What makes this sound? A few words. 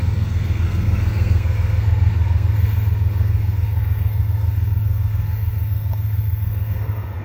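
freight train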